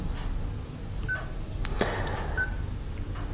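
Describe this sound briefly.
Short, identical high-pitched beeps from an MCOHome GM7H touch-key thermostat as its keys are touched, about eight in all.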